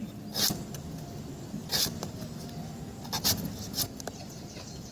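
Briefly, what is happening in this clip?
Curved machete chopping into the fibrous husk of palmyra palm fruit (nungu).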